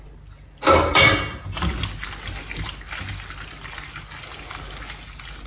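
A ladleful of reserved pasta cooking water splashes into a pan of spaghetti carbonara about half a second in. The creamy pasta then makes a wet, sloppy sound as it is stirred with a wooden spoon.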